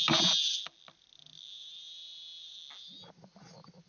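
Snap Circuits whistle chip (piezo) driven by the square wave of a 555 timer light-sensor circuit, giving a high-pitched ticking buzz. It drops to faint about a second in as the light sensor is covered, and stops a little after three seconds. A short knock sounds just after the start.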